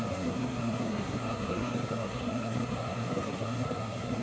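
Steady roar of a Bethlehem Bravo lampworking bench torch's flame, under a constant low hum.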